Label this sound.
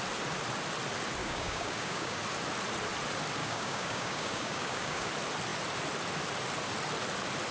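stream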